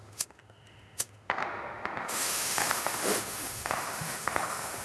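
A disposable lighter clicks twice, then a small ground fountain firework's fuse catches and it sprays sparks with a loud steady hiss and crackle that swells about two seconds in.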